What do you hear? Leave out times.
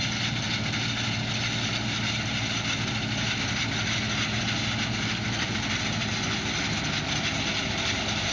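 New Holland Clayson M89 combine harvester running steadily while cutting a crop. Its engine hum mixes with the noise of the header and threshing machinery under load.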